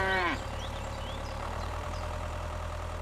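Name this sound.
cow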